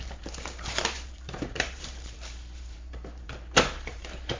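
Trading card packaging being handled and opened: a card box and pack wrappers crinkling and tearing in short rustles, with one sharp snap about three and a half seconds in.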